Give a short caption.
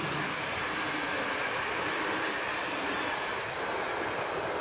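Passenger train of intercity coaches running past on the rails.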